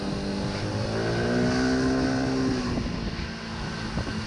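Small scooter engine running under the rider, its pitch rising about a second in as it speeds up, then dropping back a little before three seconds in.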